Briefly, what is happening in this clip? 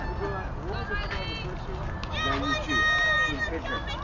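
Young girls' high-pitched voices calling out and cheering across a softball field.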